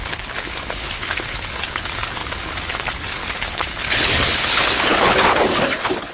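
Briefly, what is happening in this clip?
Fire crackling and popping.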